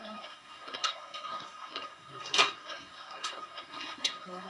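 Spoon and plates clinking as people eat: scattered light clicks at irregular intervals, with one sharper clink about two and a half seconds in.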